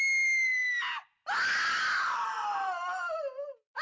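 A woman screaming: a high, held shriek, then a longer, ragged scream that falls in pitch, and a third scream starting near the end.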